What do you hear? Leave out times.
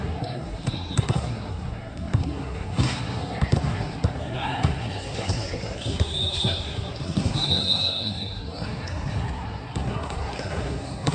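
Indoor volleyball play echoing in a large hall: the ball being struck and bouncing, with repeated sharp smacks and thuds, short high squeaks of shoes on the hardwood court, and players' voices calling out.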